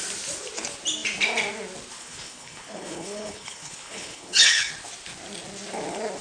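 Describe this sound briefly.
Schipperke puppies play-fighting, growling in several wavering bouts.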